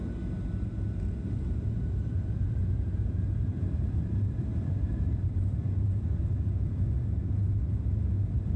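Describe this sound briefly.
Boeing 737-700's CFM56-7B turbofan engines spooling up to takeoff thrust, heard inside the cabin.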